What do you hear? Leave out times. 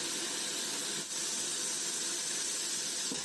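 Vegetables and chicken sizzling steadily in frying pans on a gas stove, with a few short clicks of a wooden spatula against a pan.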